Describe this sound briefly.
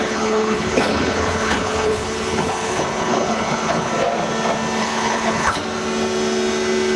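WEIMA TH1500M hydraulic briquetting press running while it compacts aluminium chips. Its electric motor and hydraulic pump give a steady hum with several held whining tones, and the tones shift a few times.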